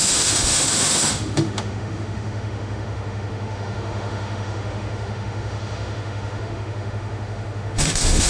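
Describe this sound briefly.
MIG welder tack-welding a galvanised steel strip.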